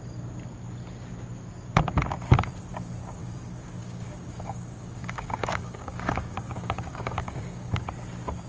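Crickets chirring steadily outdoors. A quick cluster of sharp knocks comes about two seconds in, and lighter scattered clicks follow later.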